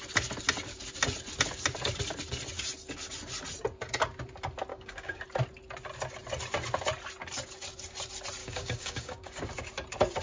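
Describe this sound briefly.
Stiff washing-up brush scrubbing a plastic washing machine detergent drawer in a bowl of water.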